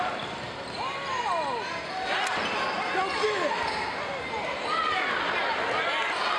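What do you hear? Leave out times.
Live basketball game in a large gymnasium: a ball bouncing on the hardwood court amid the voices of players and spectators.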